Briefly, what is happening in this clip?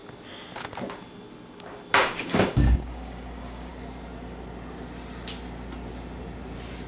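Kitchen handling sounds: sharp knocks and clunks, and a refrigerator and a water container handled with liquid rushing or pouring.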